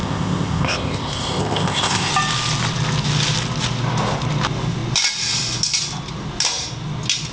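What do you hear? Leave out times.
Stainless steel knocking and clinking as a mesh stock basket is handled and its perforated lid is latched shut, over a steady low hum.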